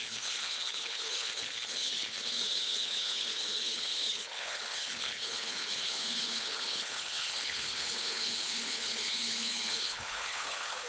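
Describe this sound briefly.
Electric angle grinder cutting into the steel shell of an inverter air-conditioner compressor: a steady harsh grinding hiss over the motor's whine, which dips and recovers each time the disc bites.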